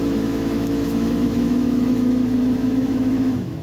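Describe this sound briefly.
Polaris RZR 900 side-by-side's parallel-twin engine under way.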